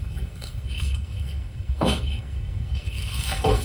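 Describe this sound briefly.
Mostly near silence, with a tegu's jaws snapping on food in a steel bowl.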